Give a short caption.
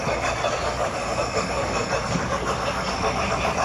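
HO scale model steam locomotive and freight train running: steady chuffing and hiss with the clatter of the cars on the track.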